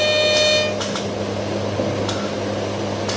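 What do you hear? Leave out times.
Automatic wood lathe running, with the steady whine of its spinning cutter drum over a low motor hum.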